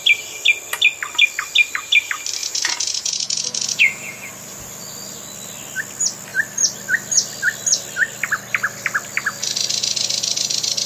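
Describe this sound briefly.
Songbirds chirping in quick repeated series of short notes.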